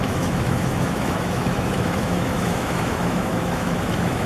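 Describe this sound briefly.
Steady low engine drone with a faint hum, under wind and water noise.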